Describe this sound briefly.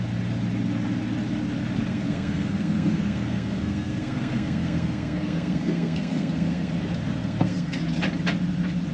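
A Jeep's engine idling steadily with a low, even hum, heard from inside the cab while the vehicle waits in place.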